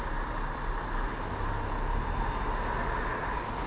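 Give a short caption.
Diesel double-decker bus engine running as the bus drives past close by, amid steady street traffic; a faint steady whine sits over the low rumble.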